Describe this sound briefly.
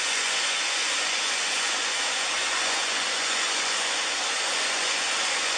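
Robot-held oxy-fuel cutting torch.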